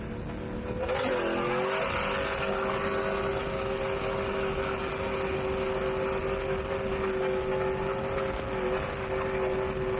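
Drift truck's Ford 5.0 fuel-injected V8 running at high, steady revs over a rush of wind noise. About a second in there is a brief loud rush and the engine's pitch dips and comes back.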